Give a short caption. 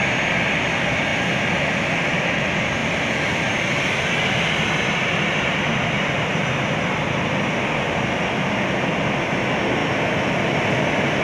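Airbus A321's twin jet engines running at taxi thrust, a steady whine with a roar under it that grows gradually louder as the airliner taxis closer.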